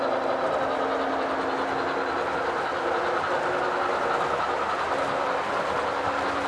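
O gauge model train running steadily along the track, its wheels rolling on the rails with a faint steady hum.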